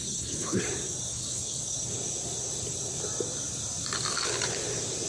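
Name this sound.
chewing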